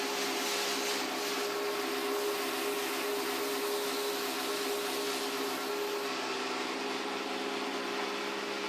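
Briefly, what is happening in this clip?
Small electric pressure washer pump running with a steady, high-pitched hum while water sprays through the lance onto the air conditioner's indoor coil.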